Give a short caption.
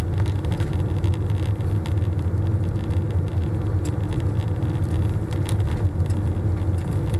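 Steady low rumble of a car driving at speed, heard from inside the cabin: road and engine noise with no distinct events.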